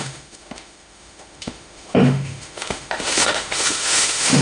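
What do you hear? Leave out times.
Plastic carrier bag and paper takeaway packaging rustling and crinkling in irregular bursts as food containers are unpacked, with a few sharp knocks of boxes and plastic containers set down on a wooden table.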